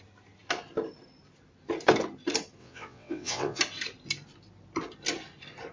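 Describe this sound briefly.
Irregular clicks and taps of plastic parts and wire connectors being handled and fitted around a motorcycle's headlamp and ignition-switch wiring.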